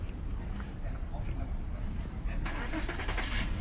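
Wind rumbling on an action-camera microphone as an electric kick scooter rolls over brick paving. A brighter rattly hiss comes in for the last second and a half.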